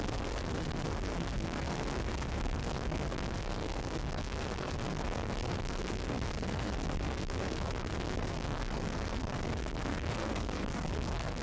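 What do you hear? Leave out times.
Light biplane's engine and propeller running steadily in cruise flight, with wind rushing over a wing-mounted microphone. The sound is loud and unchanging, with heavy low rumble.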